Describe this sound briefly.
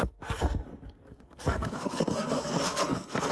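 Phone microphone being rubbed and handled.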